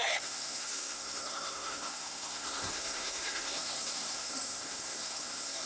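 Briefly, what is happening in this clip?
Water running steadily from a tap into a sink.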